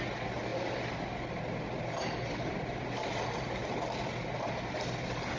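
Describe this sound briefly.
Apples being hand-wrapped in plastic cling film at a stainless steel film dispenser.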